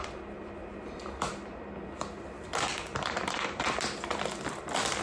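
Plastic sachet of glitter paint additive crinkling and rustling as it is handled and shaken out over the paint tub, the crackle starting about halfway through after a single light tick.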